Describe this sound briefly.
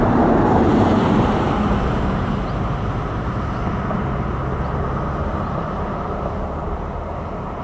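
E5 series Shinkansen passing at speed.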